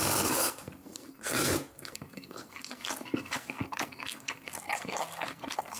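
Cold Paldo Bibimmen noodles slurped into the mouth with a piece of grilled pork belly: one long slurp lasting about a second, a shorter one about one and a half seconds in, then steady close chewing with wet clicks and smacks.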